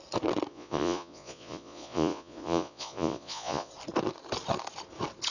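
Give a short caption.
Powdery freezer frost bitten and chewed close to a clip-on microphone.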